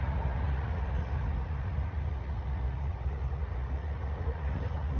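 McDonnell Douglas MD-11 trijet's three jet engines at takeoff power during the takeoff roll: a steady deep rumble and roar.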